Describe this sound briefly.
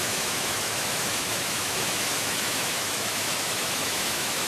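Waterfall pouring over rock ledges: a loud, steady rush of falling water.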